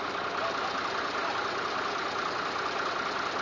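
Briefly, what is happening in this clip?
Heavy diesel farm machinery running steadily.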